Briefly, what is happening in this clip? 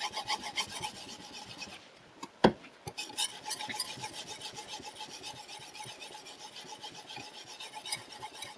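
CBN sharpening stone on the guide rod of a KosiM guided-angle sharpener, stroked back and forth along the edge of a VG-10 steel knife blade.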